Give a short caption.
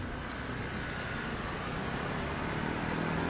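City street traffic.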